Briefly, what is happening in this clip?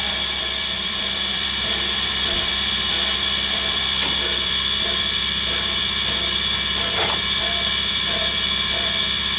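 1910 Swedish-built E2 steam locomotive standing with steam up: a steady hiss carrying a constant high tone, over a low hum, with a few faint knocks.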